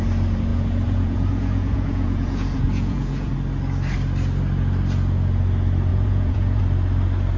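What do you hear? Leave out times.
A steady low-pitched hum from machinery, with a few faint knocks and handling sounds.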